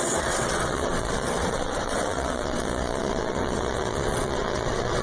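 Oshkosh M1070 8x8 tank-transporter tractor's diesel engine running steadily under load as the truck drives through deep mud, its wheels churning through the wet ground.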